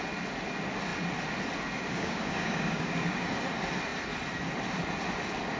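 Freight train cars rolling past a grade crossing: a steady rumble of wheels on rail with a thin, steady high ring over it.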